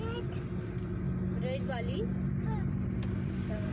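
A car driving along, heard from inside the cabin: a steady low engine and road hum.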